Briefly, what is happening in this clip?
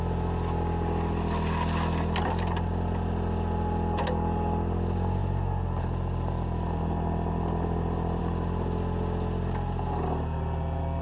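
Takeuchi TB014 mini excavator's diesel engine running steadily, with a hydraulic whine that shifts in pitch as the arm and bucket work gravel on a path.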